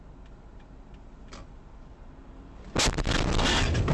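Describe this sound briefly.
Car collision heard from inside the car: light regular ticking over a low cabin rumble.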